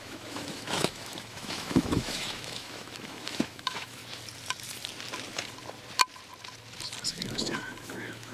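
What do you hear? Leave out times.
Wild turkey call.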